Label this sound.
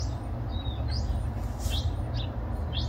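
bird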